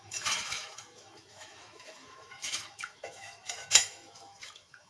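Washed toor dal tipped from a stainless steel bowl into water in an aluminium pressure cooker: a short rush and splash, then a few light metallic clinks and taps as the bowl knocks against the cooker, the sharpest about four seconds in.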